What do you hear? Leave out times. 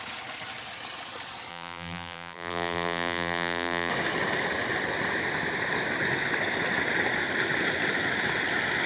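Irrigation water gushing from a tubewell outlet pipe into a field channel, a steady rushing noise.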